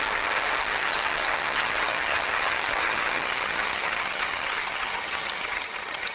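Audience applauding, loud at first and slowly dying down toward the end.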